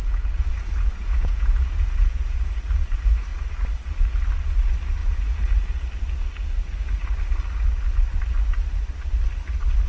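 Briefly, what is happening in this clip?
Wind buffeting the microphone with a steady low rumble as an electric handcycle rolls over a gravel road, with a faint crunch of tyres on gravel. A few sharp clicks cut through.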